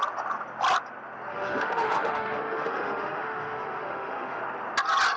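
A vehicle engine idling steadily, with a sharp knock about a second in and another near the end.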